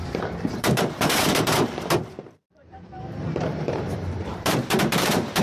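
Firecrackers going off on the ground in rapid runs of sharp cracks, one run about a second in and another near the end, with a short break between.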